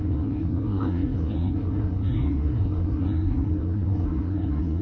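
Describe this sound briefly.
Truck engine and road noise heard inside the cab while driving, a steady loud drone with a constant hum that holds one pitch throughout, with intermittent talking over it.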